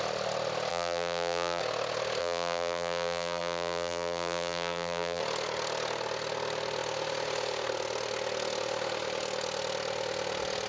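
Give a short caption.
Halberstadt D.IV replica biplane's piston aero engine idling steadily on the ground, its propeller turning.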